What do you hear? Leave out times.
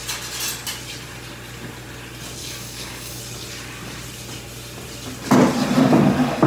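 Kitchen dishes and utensils clattering: a few faint clicks.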